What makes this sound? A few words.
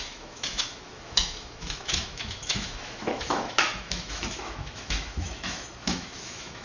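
dog claws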